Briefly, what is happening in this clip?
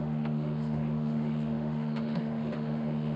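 Boat's outboard motor running at a steady, even pitch, with no change in speed.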